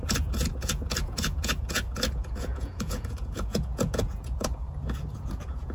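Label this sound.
socket collar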